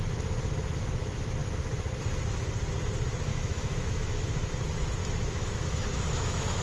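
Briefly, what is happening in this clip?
Car driving in the rain: steady low road rumble with tyre hiss.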